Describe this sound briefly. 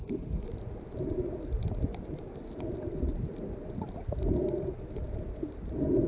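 Muffled underwater sound picked up by an action camera in a waterproof housing: a splash as the camera goes under.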